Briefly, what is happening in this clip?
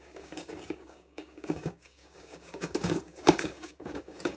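Small white cardboard box being opened by hand: the tuck flap is pried up and folded back, with scrapes, taps and rustles of cardboard and paper.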